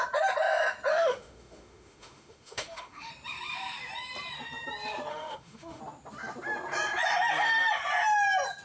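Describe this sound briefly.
Several caged Boston Roundhead gamecocks crowing one after another, with clucking in between.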